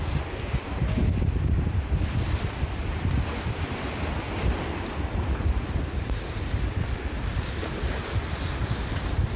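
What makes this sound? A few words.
wind and surf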